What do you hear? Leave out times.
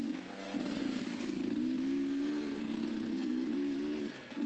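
Sherco 300 SE Factory two-stroke single-cylinder dirt-bike engine under way, its revs rising and falling continuously with the throttle. The throttle shuts off briefly several times before it picks up again.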